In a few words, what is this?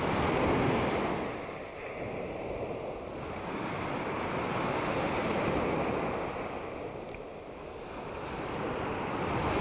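surf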